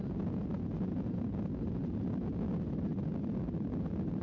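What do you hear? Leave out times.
Boeing 737-800 jet engines at takeoff power, heard inside the cabin as a loud, steady low rumble during the takeoff roll.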